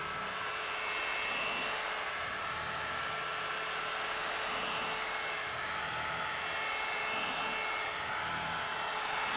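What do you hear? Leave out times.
Rotary polisher with a wool pad running steadily, buffing compound into a GRP gelcoat panel.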